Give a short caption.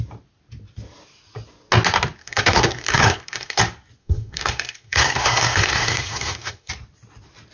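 Vintage PeDe wooden box coffee grinder being handled: its wooden drawer sliding and its metal hopper clicking and scraping, with scattered knocks.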